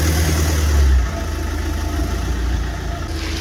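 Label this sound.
van engine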